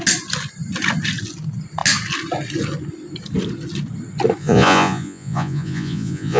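Water sloshing and splashing in a kitchen vessel, broken by irregular knocks and clatter of utensils, with several sharper knocks about a second or two apart.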